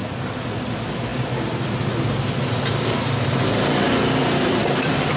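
Street traffic: a motor vehicle's engine running steadily and growing louder over a few seconds, with two sharp clicks, one about two and a half seconds in and one near the end.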